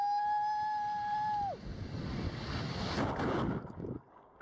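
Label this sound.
water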